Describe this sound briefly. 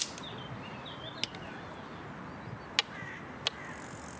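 City street ambience.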